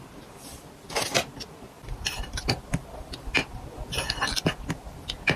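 Metal spoon stirring flour and cornflour in a ceramic bowl: faint scraping rustles through the powder, with a few sharp clinks of the spoon against the bowl.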